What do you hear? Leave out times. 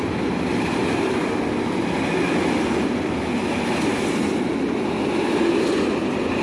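Freight train hauled by two ÖBB electric locomotives, a class 1216 and a class 1144, running through a station.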